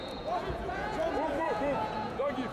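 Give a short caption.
Short shouted calls from voices around the mat, over a steady crowd murmur in an arena hall.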